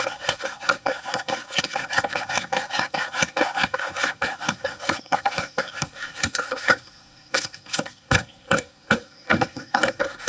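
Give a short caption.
Chopping on a wooden board.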